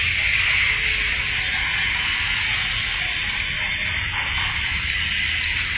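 Steady splashing hiss of a garden fountain, its water jet falling back into a pond.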